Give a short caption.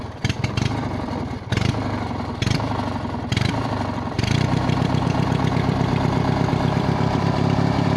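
Riding lawn mower engine running.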